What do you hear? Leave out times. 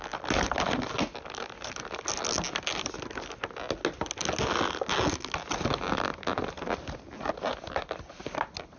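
Plastic toy packaging rustling and crinkling as a fashion doll is freed from its box, with sharp clicks and snips of scissors cutting the plastic ties and holders.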